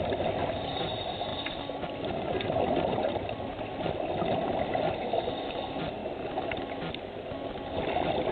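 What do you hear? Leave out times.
A scuba diver breathing through a regulator underwater.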